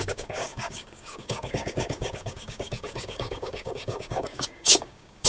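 White block eraser rubbing back and forth on sketchbook paper in quick strokes, erasing pencil lines. Near the end come two short, sharp swishes.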